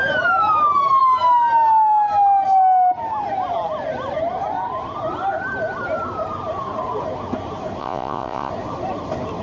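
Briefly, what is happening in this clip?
Vehicle siren wailing, its pitch sweeping up and down.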